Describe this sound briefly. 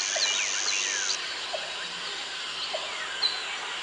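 Natural bush ambience: many small birds chirping over each other.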